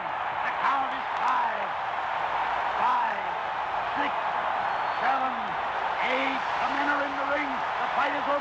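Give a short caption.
Archival radio broadcast of a boxing match: a man's voice calling the action excitedly over a large crowd cheering. It has the thin, muffled sound of an old recording.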